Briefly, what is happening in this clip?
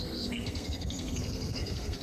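Common nightingale singing: a string of short phrases of rapid repeated high notes with brief pauses between them, over wind buffeting the phone's microphone that gusts harder later on.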